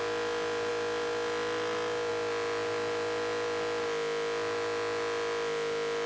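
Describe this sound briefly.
Yamaha XS850's three-cylinder engine held at high revs during a burnout, the rear tyre spinning on the pavement.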